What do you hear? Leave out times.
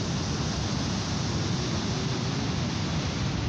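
Waves breaking on a sandy beach: a steady rushing surf noise, with wind rumbling on the microphone underneath.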